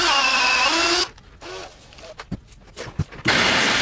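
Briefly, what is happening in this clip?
Cordless drill running through a drilling jig to drill out a stripped head bolt hole in an aluminium LS V8 block, in four long runs that stop abruptly.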